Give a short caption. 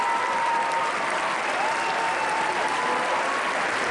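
Audience applauding steadily and fairly loudly.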